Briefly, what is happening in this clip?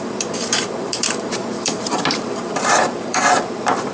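A hand flat file scraping along the edges of a die-cast metal locomotive underframe, taking off casting flash.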